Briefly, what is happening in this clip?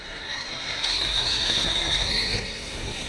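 HPI E-Firestorm Flux electric RC truck driving hard, heard from a camera on board: the brushless motor whines, rising and falling in pitch with the throttle, over road noise.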